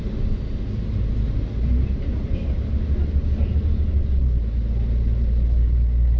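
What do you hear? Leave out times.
Cabin sound of a moving double-decker bus: a steady low engine and road rumble, with occasional short clicks and rattles.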